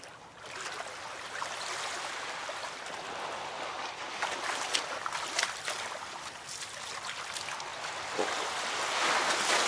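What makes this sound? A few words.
waves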